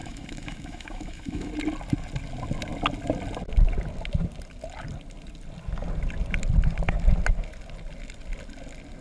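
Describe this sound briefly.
Underwater sound through a GoPro's waterproof housing on a coral reef: a muffled wash of moving water, with several louder low surges and scattered faint clicks.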